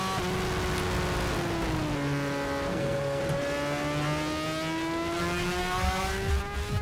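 BMW S1000RR superbike's inline-four engine running at high revs. Its pitch dips about one and a half seconds in, then climbs steadily.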